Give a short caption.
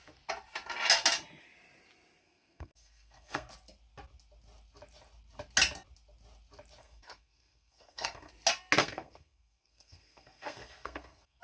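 Sharp metal clicks and scrapes as a flat hand tool pries at a latch on an old metal ship's lamp.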